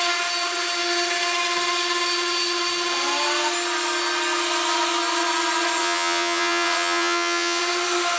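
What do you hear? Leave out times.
An electric hand sander spins up and runs with a steady motor whine over the hiss of abrasive paper on plywood.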